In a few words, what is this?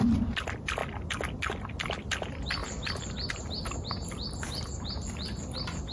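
dog drinking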